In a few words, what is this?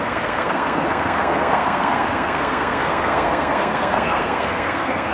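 outdoor ambience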